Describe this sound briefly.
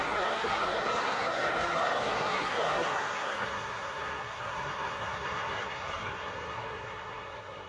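Three-cylinder steam locomotive 60163 Tornado (LNER Peppercorn A1 Pacific) running through at speed: a deep rumble as it approaches.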